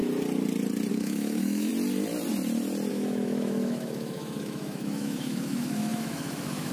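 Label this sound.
motorcycle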